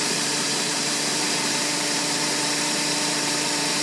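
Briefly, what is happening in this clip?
Countertop blender motor running steadily, puréeing a thick sauce of soaked dried chiles, tomatoes, spices and beef broth.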